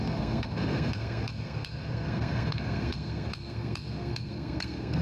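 About ten light hammer taps at an uneven pace on a 3/8-inch socket extension used as a drift, driving a new rear main seal into the engine block around the crankshaft. Each tap is a short metallic strike as the seal is worked around to seat it straight.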